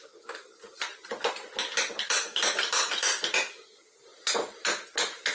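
A spoon beating fritter batter in a bowl, knocking and scraping against the bowl in quick repeated strokes, about four a second, with a short pause a little past the middle.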